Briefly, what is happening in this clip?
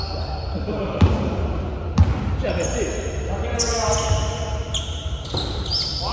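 Basketball bouncing on the gym floor a few times, with short high sneaker squeaks and players' voices calling out, echoing in a large sports hall.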